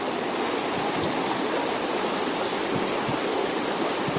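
Floodwater rushing steadily across and along a road, a constant even rush of moving water.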